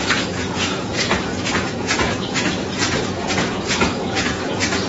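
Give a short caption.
Bare feet tapping on a yoga mat during fast cross-body mountain climbers.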